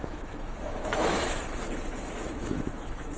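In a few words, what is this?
scissors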